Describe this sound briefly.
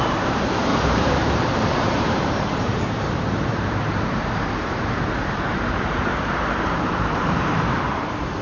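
City road traffic noise.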